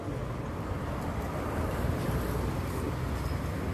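Steady city street traffic noise: a continuous wash of passing vehicles with a low rumble.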